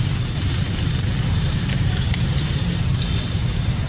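Steady low rumble of motor-vehicle noise, with a few faint high tones over it.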